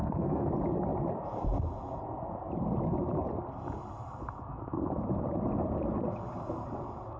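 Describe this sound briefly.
Scuba regulator breathing heard underwater through the camera housing.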